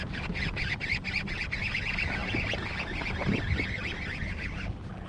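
Fishing reel cranked fast: a steady rasping whir that stops about four and a half seconds in. A hooked bass splashes at the surface about three seconds in.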